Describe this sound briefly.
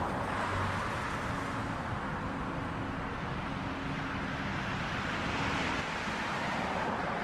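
Road traffic going by, several cars passing one after another in swells, over a faint low hum.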